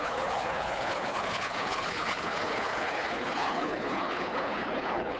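Loud, steady jet noise from F-15 Eagle fighters' twin turbofan engines as the jets fly past overhead.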